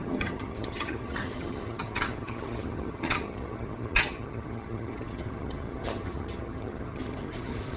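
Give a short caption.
Irregular light clinks and taps, a few of them sharper, scattered over a steady low hum of room ventilation.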